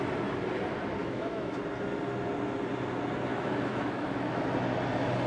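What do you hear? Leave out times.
Steady background rumble and hum with faint, indistinct voices in it. No distinct strikes or rhythmic beats stand out.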